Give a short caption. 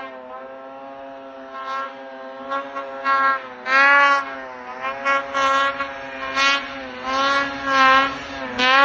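Snowmobile engine revving in repeated bursts of throttle, its pitch rising and falling as the sled works through deep powder snow.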